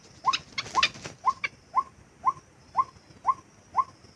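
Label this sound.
waterhen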